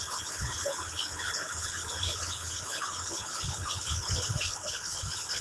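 Low, steady background hiss, with a run of low bumps and rumbles in the second half as the phone is moved around.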